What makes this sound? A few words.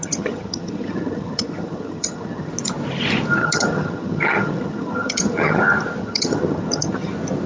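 computer clicks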